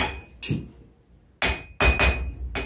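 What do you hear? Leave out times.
Hand hammer striking a red-hot iron bar on an anvil, bending it into a curve over the horn.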